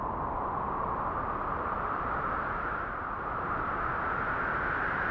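A steady rushing noise with no distinct tones or knocks, its pitch edging slightly upward over the few seconds.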